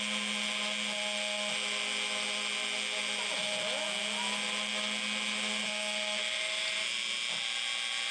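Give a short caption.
A Dremel rotary tool runs at a steady high whine as its bit engraves into a wooden board.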